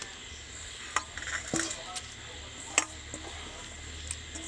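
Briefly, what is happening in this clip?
Batter-coated arum flower pieces going into hot oil in a wok, with a low steady sizzle. About five sharp metal clinks come from the steel mixing bowl as the batter is scooped out.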